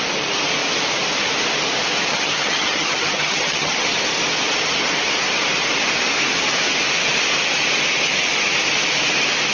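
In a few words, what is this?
rain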